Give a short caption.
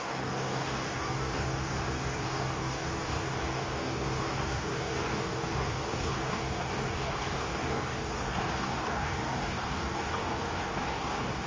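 Scania truck's diesel engine running steadily while it powers the Fassi knuckle-boom crane lowering a jet ski.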